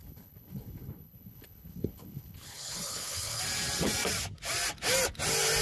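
Bosch cordless drill/driver running in short starts and stops, its motor whine rising in pitch as it speeds up, then running steadily near the end.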